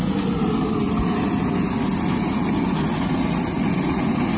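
Gas grill burners running: a steady, low rushing noise.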